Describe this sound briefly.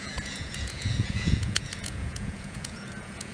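Birds chirping and calling, with scattered sharp clicks and a few low thumps.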